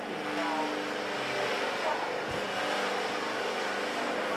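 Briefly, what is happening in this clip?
Large pedestal fan running behind a screen door.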